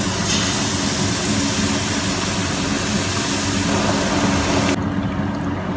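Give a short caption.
Hot sauce base sizzling and bubbling in a stainless steel pan as cooking cream is poured in from a carton.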